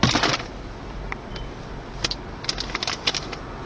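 Handling noise: a short rustle about a quarter of a second in, then scattered small clicks and crackles.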